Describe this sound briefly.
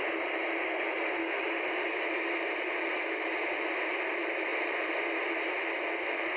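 A Maxon SM-4150 VHF FM mobile radio's speaker giving a loud, steady receiver hiss with the squelch open and no station coming through, while it monitors MURS channel 4 for distant mobiles. The hiss has a narrow, tinny radio-speaker quality.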